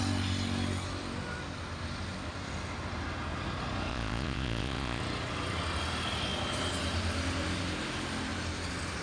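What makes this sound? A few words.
traffic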